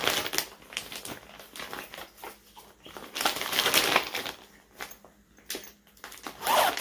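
Packaging crinkling and rustling in irregular bursts as skeins of yarn are handled and moved.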